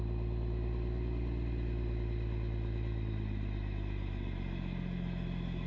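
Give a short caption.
Tow truck's engine running under load while pulling a trailer carrying an excavator at low speed. The engine note shifts several times as it manoeuvres, with a higher whine over the first two-thirds that fades out.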